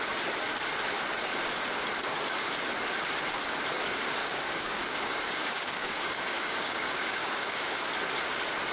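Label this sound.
rain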